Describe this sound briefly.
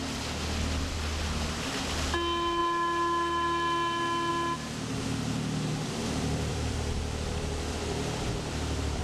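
Shannon-class RNLI all-weather lifeboat pulling away under its twin diesel engines and waterjets: a steady low engine hum under the rush of its churning wash, with wind buffeting the microphone.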